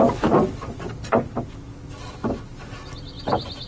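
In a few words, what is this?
circular saw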